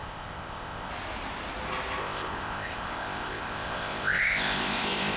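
Steady road traffic noise with a low rumble, growing slightly louder, and one short rising high chirp about four seconds in.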